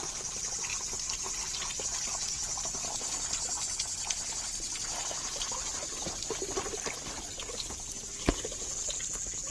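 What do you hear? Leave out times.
Water running from a plastic pipe into a container, with a steady high-pitched insect chorus of crickets throughout.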